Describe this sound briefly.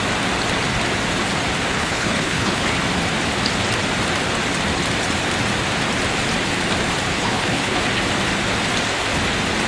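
Rain falling steadily on a wet surface: a continuous, even hiss of drops with no breaks.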